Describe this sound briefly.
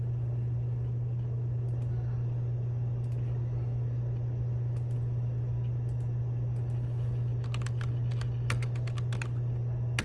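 Typing on a computer keyboard: scattered key clicks.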